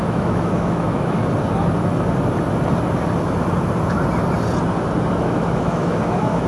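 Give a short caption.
Steady street traffic noise: cars running on the road and lot, with a constant low engine hum.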